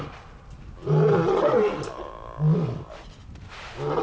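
A big cat calling in a series of short, deep roars, about one every second and a half. The loudest comes about a second in.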